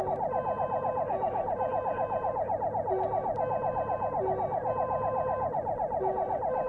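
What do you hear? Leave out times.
Fire engine's siren sounding continuously in a fast warble while the engine runs underneath, heard from the fire engine itself during an emergency run.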